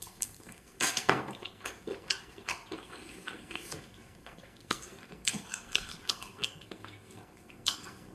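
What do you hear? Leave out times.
Mouth sounds of eating barbecued meat off the bone by hand: wet chewing, smacking and sucking.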